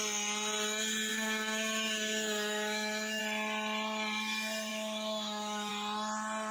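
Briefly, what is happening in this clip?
A power tool running steadily at one pitch, with a rasping hiss over its whine.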